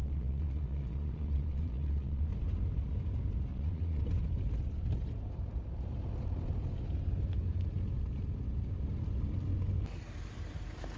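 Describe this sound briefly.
Low rumble of a pickup truck driving, heard from inside the cab.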